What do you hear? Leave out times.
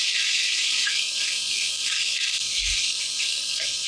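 Onion-tomato masala sizzling steadily in a nonstick pan.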